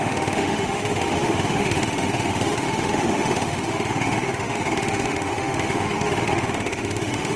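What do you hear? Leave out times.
Engine-driven rice thresher running steadily, its small engine working continuously.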